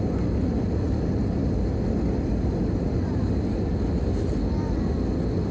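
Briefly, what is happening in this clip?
Steady cabin rumble of an Airbus A320neo on its landing approach, heard inside the cabin from a window seat over the wing: the Pratt & Whitney geared-turbofan engines and the rush of airflow make an even, deep noise with no change.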